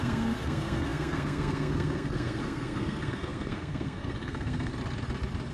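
Fiat 640 tractor's diesel engine running under load as it pushes a front blade full of soil, fading slowly as the tractor moves away.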